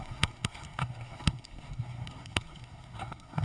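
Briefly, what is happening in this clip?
Snowboard riding through fresh powder snow: a steady hiss of the board sliding.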